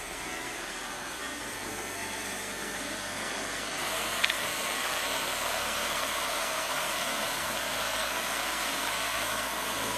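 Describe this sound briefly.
Kitchen blowtorch flame running with a steady hiss while caramelizing the sugar topping of a crème brûlée.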